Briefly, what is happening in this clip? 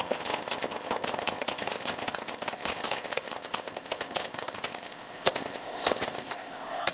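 Rapid gunfire from several assault rifles, shots coming close together and overlapping in dense volleys. It is blank fire in a staged tactical demonstration.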